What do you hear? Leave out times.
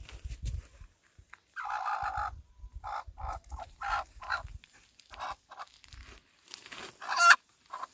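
Chickens clucking.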